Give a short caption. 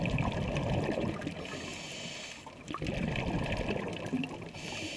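Scuba diver breathing through a regulator underwater: a short hiss as each breath is drawn.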